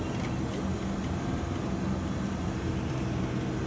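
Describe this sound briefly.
Engine of an amphibious Duck tour vehicle running with a steady hum, over a haze of rushing water from shallow rapids.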